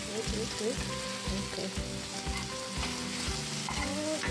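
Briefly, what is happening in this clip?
Chopped onions and orange bell pepper sizzling in hot oil in a wok, with a steady frying hiss. They are stirred with a metal spoon that clicks against the pan a few times.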